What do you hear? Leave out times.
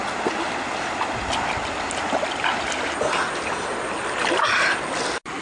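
Shallow river running over rocks.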